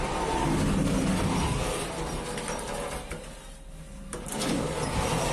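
KLEEMANN passenger lift in operation, heard from inside the car: a steady rushing noise from the sliding doors and the moving car. It dips between about three and four seconds in and picks up again suddenly just after four seconds.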